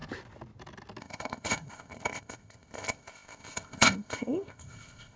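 Scissors cutting through a sheet of paper, a run of short snips with paper rustling. A loud sharp click comes about four seconds in.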